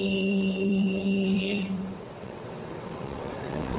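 A man's voice reciting the Quran through a microphone holds one long steady note, which ends about two seconds in. An unpitched rushing noise follows.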